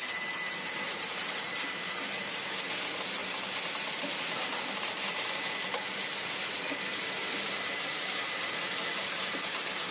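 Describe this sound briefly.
Double roller press granulator running, its dimpled rollers compacting fertilizer powder: a steady mechanical clatter with fine crackling and a constant high-pitched whine.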